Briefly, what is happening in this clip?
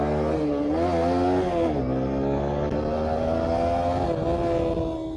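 TVS Apache RTR 160 4V's single-cylinder engine accelerating hard.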